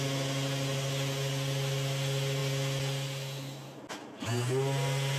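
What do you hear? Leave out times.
Mirka Deos electric orbital sander running against wood veneer with 150-grit paper: a steady motor hum under the hiss of sanding.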